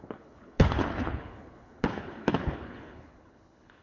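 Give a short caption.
Aerial fireworks shells bursting in quick succession: a string of sharp bangs, some in rapid clusters of crackles, each one trailing off into a rumble.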